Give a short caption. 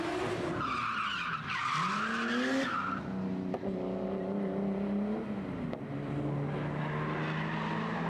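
Street drift cars at full throttle: engines revving hard, with the note climbing and dropping again and again, while the tyres squeal and skid as the cars slide past.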